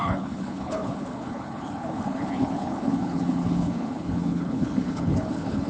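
Outdoor ambience: faint voices near the start over a low, steady hum, which strengthens into a steady low drone in the second half.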